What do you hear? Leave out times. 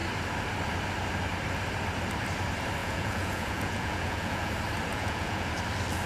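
Continuous carbonization furnace running: a steady mechanical drone with a strong low hum, unchanging throughout.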